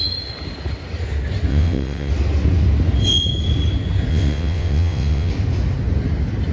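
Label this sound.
freight train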